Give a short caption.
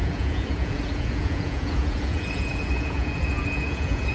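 Distant Norfolk Southern intermodal freight train giving a steady low rumble as it climbs the grade.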